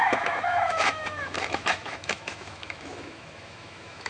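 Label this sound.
rooster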